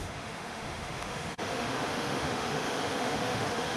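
Steady rushing of water at a dissolved air flotation treatment basin, with a faint steady hum under it. An abrupt break about one and a half seconds in, after which the rushing comes back louder.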